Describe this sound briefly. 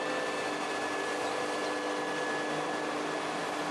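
Steady mechanical drone: an even noise with a few faint steady hum tones in it, holding constant without rising or falling.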